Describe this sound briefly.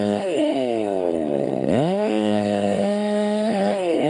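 Walkerized Husqvarna 390 XP two-stroke chainsaw bucking arbutus limbs: the engine runs at high revs.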